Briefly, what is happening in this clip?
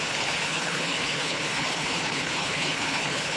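Jet airliner engines running: a loud, even rush of engine noise that holds steady with no rise or fall.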